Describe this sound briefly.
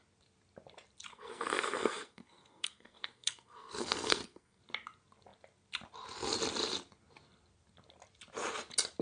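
A person eating instant ramen noodle soup close to the microphone.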